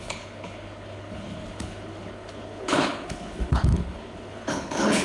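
Phone handling noise as the phone is moved and repositioned: rustling, then a few sharp thumps about three and a half seconds in, over a steady low hum.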